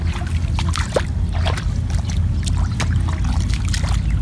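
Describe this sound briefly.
Small splashes and sloshes of bare feet and hands moving through shallow muddy water, with a few sharper clicks scattered through, over a steady low rumble.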